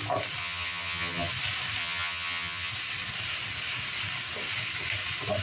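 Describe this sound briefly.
Sliced shallots sizzling in oil in a non-stick wok, stirred with a wooden spatula that clicks and scrapes against the pan now and then.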